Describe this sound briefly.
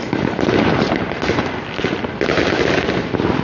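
Many fireworks and firecrackers going off at once: a dense, unbroken crackle of rapid bangs.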